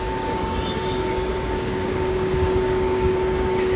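Steady background hum of an airport terminal entrance: an even wash of noise with two constant tones running through it, and no distinct events.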